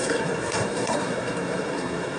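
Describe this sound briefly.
Air fryer running with a steady hum.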